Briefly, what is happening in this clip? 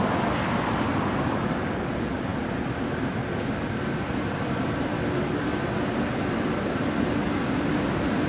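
Steady city street traffic noise.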